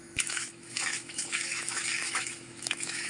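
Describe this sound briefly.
Wire whisk working thick ragi-flour batter in a glass bowl.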